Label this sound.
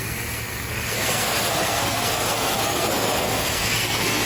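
ocean waves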